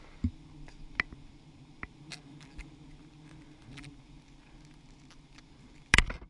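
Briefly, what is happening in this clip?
A swarm of giant honeybees (Apis dorsata) humming steadily around their open comb.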